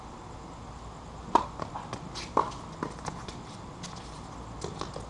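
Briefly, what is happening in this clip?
Tennis rally on a hard court: sharp pops of the ball off racket strings and the court surface.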